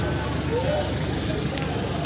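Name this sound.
car engine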